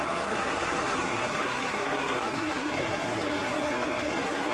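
Engine of the machine lifting the strapped bundle of roofing steel, running steadily. Its tone shifts slightly about two seconds in.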